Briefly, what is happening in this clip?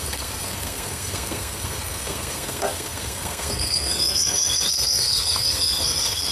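Steady outdoor hiss like light rain, with birds calling faintly.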